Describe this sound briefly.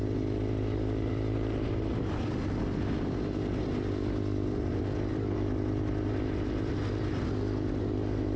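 SSR 110 pit bike's small single-cylinder four-stroke engine running as the bike is ridden.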